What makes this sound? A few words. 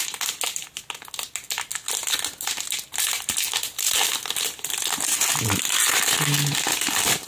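foil wrapper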